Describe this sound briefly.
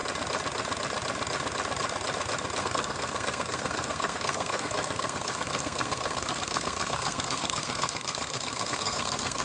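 A 5-inch gauge live-steam model of an NSWGR C36 locomotive running fast on blocks with its driving wheels spinning free: a steady stream of rapid exhaust beats and hiss mixed with the clatter of the rods and valve gear.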